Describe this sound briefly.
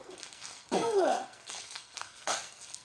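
Plastic wrappers crinkling and crackling in short sharp bursts as they are pulled and bitten open.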